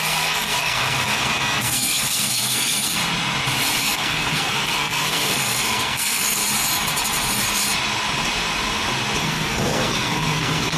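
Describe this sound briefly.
Wood lathe running with a steady hum while a hand-held turning chisel cuts a spinning wooden chair leg.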